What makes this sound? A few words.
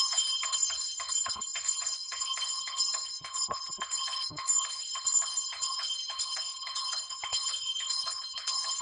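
alarm bell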